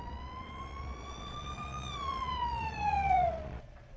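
A siren wailing over a low rumble. Its pitch climbs slowly for about two seconds, then falls, and it drops away suddenly near the end.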